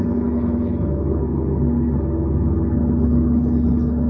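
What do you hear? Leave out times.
Large planetary gong played without pause. It makes a steady, dense wash of many overlapping ringing tones, and no single strike stands out.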